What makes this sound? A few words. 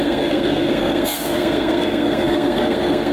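railway inspection car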